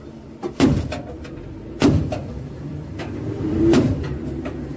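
Inside an armoured fighting vehicle on the move: the engine runs with a steady low hum while two sharp loud bangs hit, one just under a second in and one at about two seconds, followed by a short pitched sound rising near four seconds.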